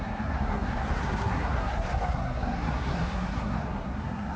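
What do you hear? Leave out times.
Cars driving past on a wet road, their tyres hissing on the wet asphalt, the sound swelling and fading with each vehicle.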